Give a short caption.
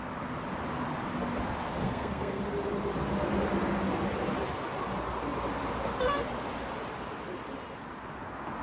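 Road traffic: motor vehicles passing with engine rumble and tyre noise, and a vehicle horn tooting.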